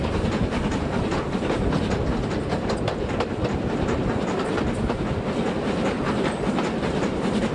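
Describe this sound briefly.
Railway carriage running along the line, wheels clicking over rail joints with a steady rumble.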